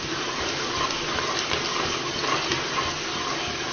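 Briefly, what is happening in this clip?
Sliced onions frying in hot oil in a metal pot.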